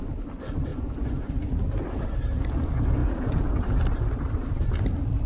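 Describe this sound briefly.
Mountain bike riding fast down a dry dirt trail: wind buffeting the microphone and tyres rumbling over packed dirt, with scattered clicks and rattles from the bike.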